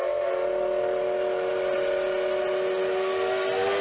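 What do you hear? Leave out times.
Whistle of the C11 325 steam tank locomotive.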